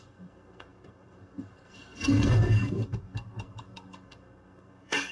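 A stereo receiver's metal chassis being tipped up on its side on a wooden bench: a scraping thud about two seconds in, followed by a run of quick light ticks and one sharp knock near the end.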